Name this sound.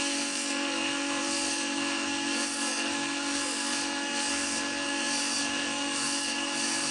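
rotary tool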